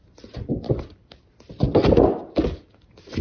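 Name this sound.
woman's voice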